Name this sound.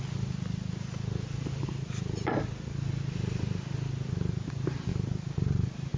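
cat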